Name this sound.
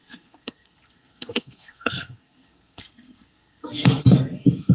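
clicks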